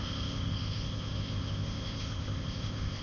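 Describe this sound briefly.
Steady low machine hum, like a small engine or motor running.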